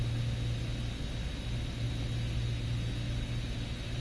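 Steady machine-like background hum and hiss: a strong constant low hum, an even hiss and a thin high whine, as from a running fan or similar machinery picked up by the microphone.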